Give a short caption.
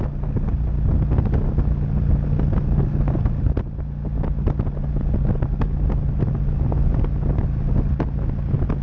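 Motorcycle engine running at a steady cruise on the highway, a constant low drone, buried under loud, gusting wind buffeting on the microphone.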